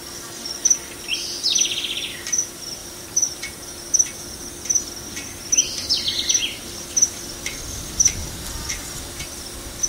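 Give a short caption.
Tropical forest ambience of insects and birds.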